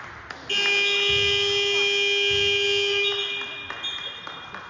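Gym scoreboard buzzer sounding one steady blast of about two and a half seconds, starting under a second in.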